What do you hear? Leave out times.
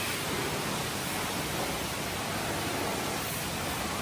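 High-pressure wash wand at a self-serve car wash spraying water onto a minivan's body panels: a loud, steady hiss of spray.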